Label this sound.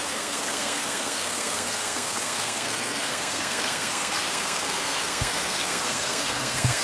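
fountain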